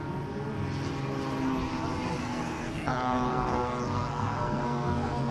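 Propeller-driven radio-controlled model airplane engine running steadily, a droning tone with many overtones that gets abruptly louder about two and a half seconds in.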